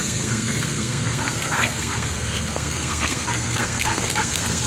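A dog panting as it walks on a leash, short breaths in quick succession over a steady background hiss.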